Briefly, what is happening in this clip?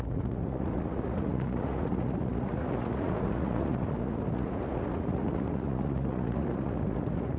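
Small single-cylinder piston engine of a radio-controlled model plane, heard from on board, running at a steady high pitch.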